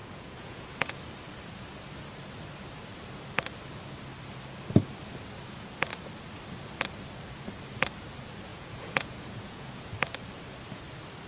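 Small sharp clicks of plastic beads knocking together as nylon thread is pulled through them, about one a second, with one duller knock about four and a half seconds in, over a steady faint hum and hiss.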